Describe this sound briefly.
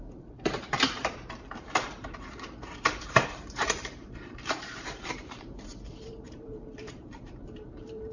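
Hot Wheels blister pack being torn open by hand: the plastic blister crackling and the cardboard backing ripping in an irregular run of crinkles and snaps.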